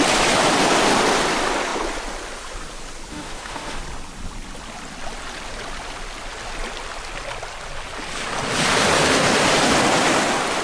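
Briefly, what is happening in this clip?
Sea waves breaking on a shore.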